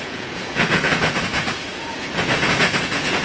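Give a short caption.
Freight train's tank cars and covered hopper cars rolling past, their steel wheels clacking over the rail joints.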